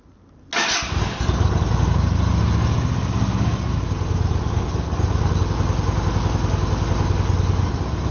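Yamaha V Star 250's air-cooled V-twin starting from cold on choke: it fires under a second in, then runs at a steady idle.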